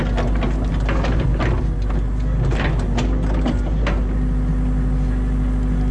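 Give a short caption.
Mini excavator's diesel engine running steadily, heard from the cab, with irregular knocks and clicks from the arm and bucket as it pushes and spreads wet mud.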